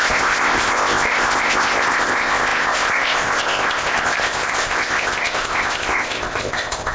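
Audience applauding: a dense patter of many hands clapping that thins out and fades near the end.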